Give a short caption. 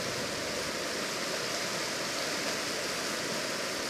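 A fast, shallow river rushing over rocks and boulders, a loud, steady hiss of water.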